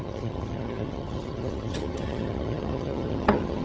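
Kitchen knife slicing through tomatoes on a cutting board: faint cuts, with one sharp knock of the blade on the board about three and a half seconds in, over a low steady hum.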